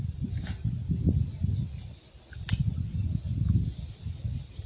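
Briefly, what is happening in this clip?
Gusty wind buffeting the microphone in uneven rushes, over a steady high chirring of insects.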